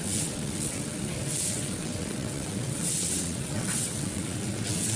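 Water trickling and splashing in a tiered concrete fish pond: a steady low rumble with short hissy splashes coming irregularly, about one a second.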